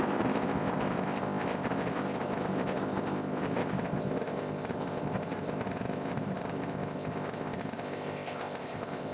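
Steady road and wind noise from a moving vehicle, with wind buffeting the microphone.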